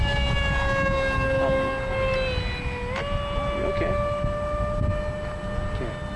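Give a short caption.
A foam RC F-15 model's electric motor whines as it flies overhead. Its pitch sags slowly.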